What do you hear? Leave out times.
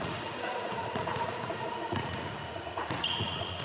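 Gym ambience: basketballs bouncing on the court amid crowd chatter.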